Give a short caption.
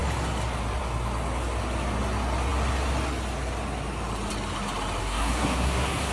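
Diesel engine of a wheel loader running with a steady low rumble as the machine works at a house wall being demolished.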